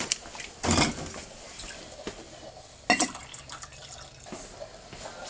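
A few knocks and rattles of things being handled, then coffee poured from a glass coffee-maker carafe into a glass mug.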